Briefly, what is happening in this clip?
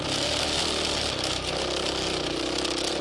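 Honda CRF450X single-cylinder four-stroke dirt bike engine under way, its pitch rising and falling as the throttle is worked.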